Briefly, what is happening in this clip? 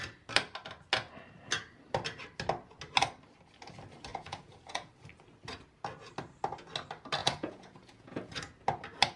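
Screwdriver tightening the spring-loaded mounting screws of a CPU heatsink cooler in a desktop tower: an irregular run of sharp clicks and short metallic scrapes.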